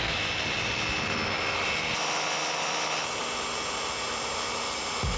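Team Associated Apex2 Hoonitruck, a 1/10-scale electric four-wheel-drive RC truck: its motor whines at high throttle while the tyres spin on gravel and asphalt in a burnout. The sound changes abruptly about one and a half seconds in, and low thumps join from about four and a half seconds in.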